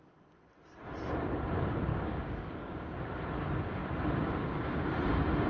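Erupting volcanic vent jetting a lava fountain and ash column: a loud, continuous thunderous roar that rises sharply about a second in and then holds.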